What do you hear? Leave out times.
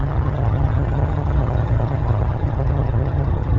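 Mack R-series truck's Maxidyne V8 diesel engine running steadily as the truck pulls up and stands.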